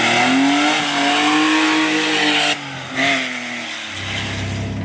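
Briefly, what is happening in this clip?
A BMW E30 with a swapped-in E36 2.5-litre 24-valve straight-six engine revving hard, its pitch climbing and dropping several times, while its tyres squeal as the car slides.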